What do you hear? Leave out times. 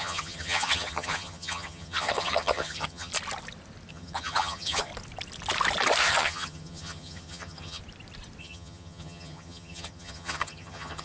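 Hands squelching and sloshing through wet mud and shallow muddy water, in irregular splashy bursts with small clicks and rustles.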